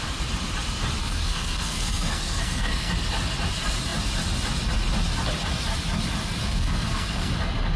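Steam locomotive hissing steam as it comes out of a tunnel and approaches, over a low rumble. The high hiss drops away near the end.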